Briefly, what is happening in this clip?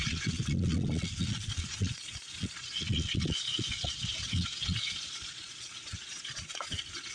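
Sliced onions sizzling in hot oil in a pan over a wood fire, a steady hiss with scattered low thumps.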